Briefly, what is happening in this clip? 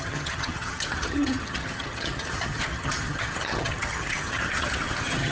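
Hail hitting hard surfaces.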